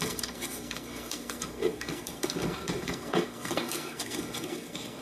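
Irregular small clicks, taps and rubbing from hand-handling wires and parts inside a wooden clock case, with one sharper knock about three seconds in.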